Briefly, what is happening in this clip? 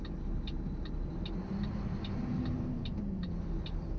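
Semi truck's diesel engine and cab noise at low speed, the engine note rising and falling with the throttle.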